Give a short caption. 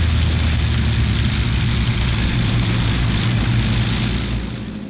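Avro Lancaster NX611's four Rolls-Royce Merlin V12 engines running together: a loud, steady, low propeller and engine drone.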